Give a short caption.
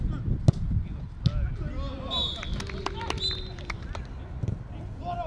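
Footballers calling out across an open pitch, with several sharp thuds of the ball being kicked.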